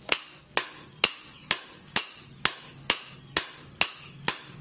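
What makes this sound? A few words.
forging hammer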